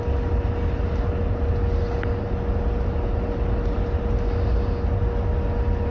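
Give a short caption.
The Freshwater-class ferry's pair of Daihatsu marine diesel engines running at reduced power as the ferry slows, heard on board as a steady low rumble with a constant hum.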